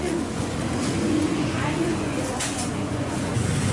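Busy street background: a steady low hum of motorbike and car traffic with voices in the background. A brief crackle comes about two and a half seconds in.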